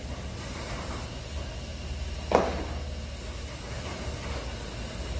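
Garage door opener running as the sectional door rises, a steady low hum, with one sharp thump about two seconds in.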